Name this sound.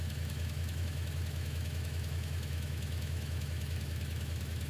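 car engine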